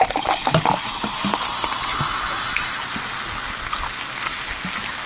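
Cola poured from a plastic bottle into a glass mug, fizzing with a steady hiss. A few clicks and splashes come in the first second.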